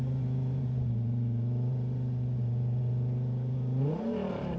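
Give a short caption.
Alfa Romeo TZ3 Stradale's Viper-derived V10 idling, blipped several times.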